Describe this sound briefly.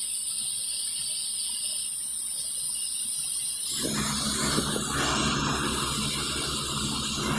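A diesel engine runs steadily with a regular firing beat as a portable air compressor works, under a loud hiss of air and water rushing from a borewell hose.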